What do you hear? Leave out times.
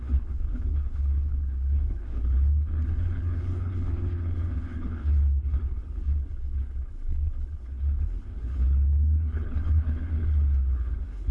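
Toyota Hilux Vigo pickup's engine heard from a hood-mounted camera while driving through soft sand dunes: the revs rise and fall in three surges over a heavy, uneven low rumble.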